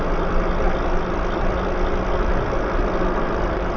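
Wind and road noise from an e-bike riding along an asphalt street: a steady low rumble with uneven gusts of rushing air over the microphone.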